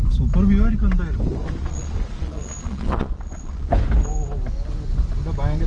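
Low, steady rumble of a Suzuki car's engine and tyres heard from inside the cabin as it crawls over a rough dirt track, with a man talking over it.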